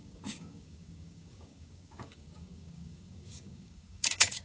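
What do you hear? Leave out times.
A thin steel rule clicks and clatters against a cast-iron drill press vise and a brass round bar as it comes free from under the tap point.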